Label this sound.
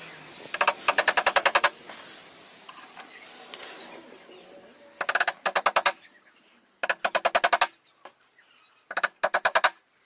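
impact driver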